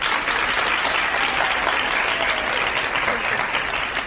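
A crowd applauding steadily.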